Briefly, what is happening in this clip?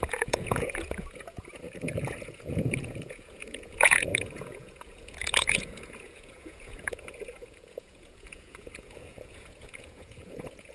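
Muffled underwater water sound picked up by a camera held below the surface while snorkeling.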